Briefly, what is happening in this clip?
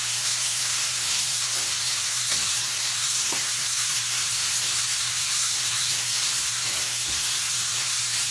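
Diced chicken sizzling in butter in a frying pan, with a spatula stirring and scraping the pieces now and then. A steady low hum runs underneath.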